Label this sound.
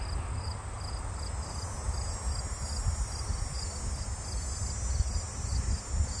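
insect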